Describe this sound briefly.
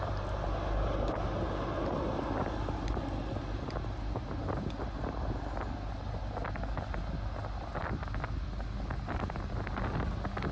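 Low, steady drone of a Blue Star Ferries car ferry's engines as the ship gets under way, heard across the harbour, with wind buffeting the microphone and scattered small clicks.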